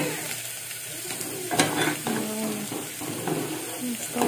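A steel spoon stirring tomato amti in a steel pot, scraping and giving a few sharp clinks against the pot, over the sizzle of the curry simmering on a low flame.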